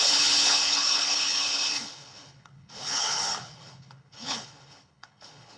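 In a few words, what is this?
electric motor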